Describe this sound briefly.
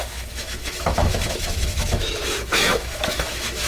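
A cloth rubbing and buffing a hard armor bracer to polish off freshly applied Rub 'n Buff wax finish, a run of quick scratchy strokes.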